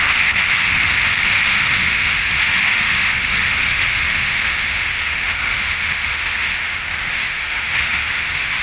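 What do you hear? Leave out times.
Yamaha FJR1300 motorcycle riding along at road speed, heard as a steady rush of wind and road noise on an onboard camera, with a low rumble beneath.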